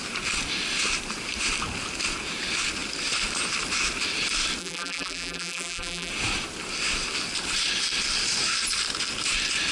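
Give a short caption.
Footsteps crunching through snow at a walking pace, with dry weed stalks and twigs brushing and rustling against clothing.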